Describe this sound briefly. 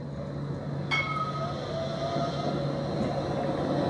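Electric trams running on street track.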